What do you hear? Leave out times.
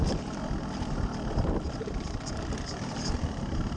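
Yamaha RX135's single-cylinder two-stroke engine running steadily as the motorcycle is ridden over a rough dirt trail, with occasional short clicks and knocks over the engine sound.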